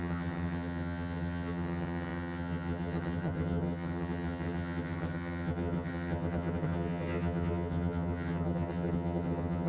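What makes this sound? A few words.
motorcycle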